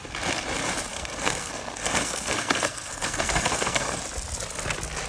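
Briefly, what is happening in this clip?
Road base, a coarse sand-like gravel, pouring out of a plastic bag into a hole lined with weed mat.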